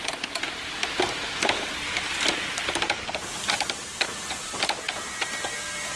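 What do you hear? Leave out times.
EventDeck Ultra rigid plastic turf-protection panels clicking and clacking as they are fitted together and walked on: a run of irregular sharp clicks.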